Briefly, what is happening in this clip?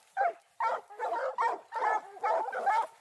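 A pack of coonhounds barking and baying together up a tree, many overlapping calls with hardly a pause: the tree bark hounds give when they have game treed.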